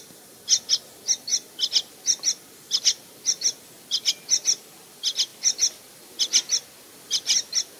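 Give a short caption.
Parakeets at a tree-hole nest calling.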